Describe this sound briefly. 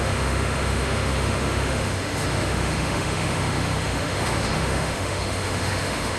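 Heavy diesel engine of earthmoving equipment running steadily.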